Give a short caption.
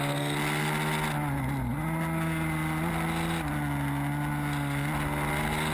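Pit bike's single-cylinder engine revving hard as it is ridden fast around a track, heard from on the bike. Its pitch climbs slowly and drops sharply several times as the throttle is rolled off and gears change.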